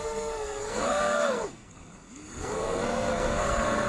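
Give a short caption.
FPV quadcopter's motors and propellers whining, the pitch rising and falling with the throttle.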